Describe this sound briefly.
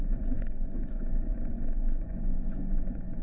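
Mitsubishi Delica's 2.8-litre turbodiesel engine running steadily at low speed, heard from inside the cabin, with scattered short knocks and rattles as the vehicle goes over a rough dirt track.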